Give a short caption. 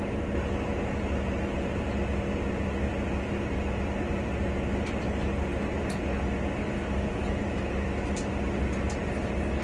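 Passenger train running at speed, heard from inside the carriage.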